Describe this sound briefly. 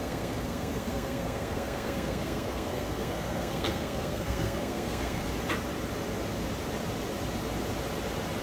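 Citizen K16 CNC Swiss-type lathe running a machining cycle, with a steady rush of coolant spraying over the tooling.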